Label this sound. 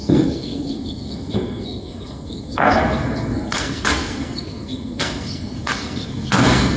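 rifle drill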